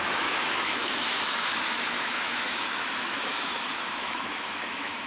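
Passenger coaches of a Eurocity rolling past behind a departing Class 115 electric locomotive: steady wheel-on-rail noise, loudest about a second in and slowly fading as the train pulls away.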